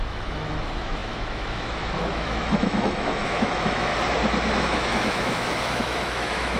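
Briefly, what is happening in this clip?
A train running through the station, a steady rumble of the train and its wheels on the rails.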